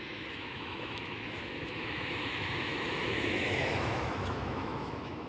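A vehicle passing by: a rushing noise that swells, peaks about three and a half seconds in, drops in pitch and fades away.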